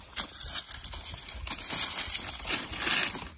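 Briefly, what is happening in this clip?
All-metal extendable leaf rake scraping and rustling over dirt and dry twigs in repeated strokes.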